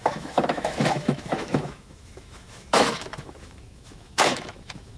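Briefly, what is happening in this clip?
A run of knocks, clatters and scuffs from a plastic toolbox being handled and carried down an aluminium ladder.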